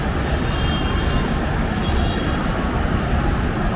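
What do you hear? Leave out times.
Steady rumble of city road traffic.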